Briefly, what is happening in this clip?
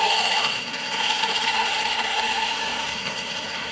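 A toy 'stealing cat' coin bank's small electric motor whirring steadily as the lid lifts and the toy cat peeks out.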